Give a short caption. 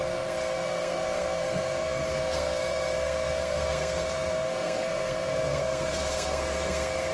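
Electric 1900 PSI pressure washer running under load: the motor-driven pump whines with a steady tone over the hiss of the water jet.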